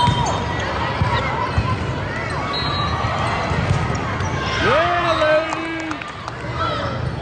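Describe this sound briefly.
Indoor volleyball rally: sharp hits of the ball among players' shouts and spectator chatter, echoing in a large hall.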